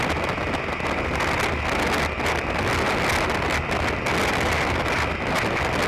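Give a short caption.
Wind rushing over the microphone with the steady drone of a Derbi Terra Adventure 125's single-cylinder engine underneath, the motorcycle cruising at a constant road speed.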